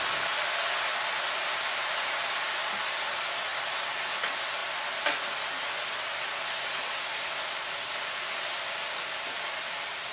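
Teriyaki sauce sizzling as it hits chicken pieces frying in a skillet: a steady hiss that eases off slightly, with two light clicks around the middle as it is stirred.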